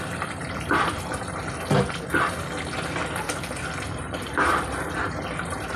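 A plastic ladle stirring a watery vegetable curry in a nonstick pan: liquid sloshing, with several short knocks of the ladle against the pan.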